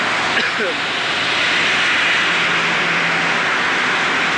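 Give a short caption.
Steady noise of passing street traffic.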